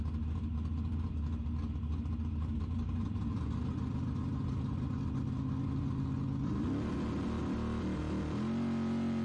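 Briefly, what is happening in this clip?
A drag-racing truck's engine idling steadily, heard from inside the caged cab.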